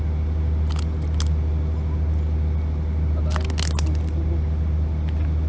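A steady low machine hum, with two short clusters of sharp clicks about half a second in and around three and a half seconds in.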